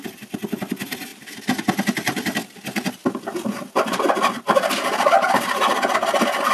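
Flat metal file rasping back and forth inside a through mortise in a pine board, in quick repeated strokes, cleaning out the hole so a metal bar will slide through. The rasp turns brighter and hissier about halfway.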